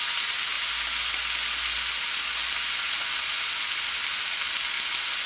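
Thin beef steaks sizzling steadily on a well-heated ridged griddle pan, a dense, even hiss.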